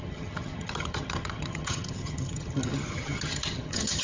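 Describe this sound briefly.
Plastic snack wrapper crinkling as a packaged chocolate snack is handled.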